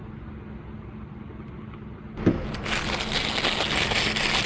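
Thin plastic takeaway bag crinkling and rustling as hands handle and open it, beginning with a single knock about two seconds in. Before that, only a faint steady hum.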